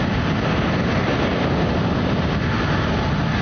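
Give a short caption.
Boeing 777-300ER's twin GE90 jet engines: a loud, steady, deep rumble as the airliner rolls along the runway.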